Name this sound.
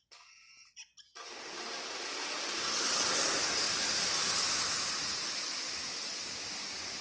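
toy train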